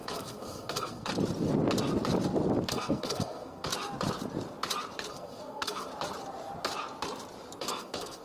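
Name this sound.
punching bag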